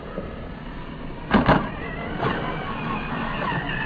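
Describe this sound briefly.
Electric RC truck's motor whining up and down in pitch as it speeds up and slows, with tyre noise on concrete and several sharp knocks.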